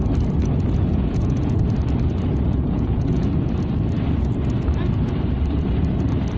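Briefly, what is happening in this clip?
Steady low rumble of a car's engine and tyres on a rough asphalt road, heard from inside the moving car's cabin.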